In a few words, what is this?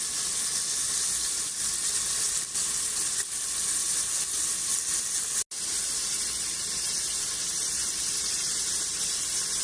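frying food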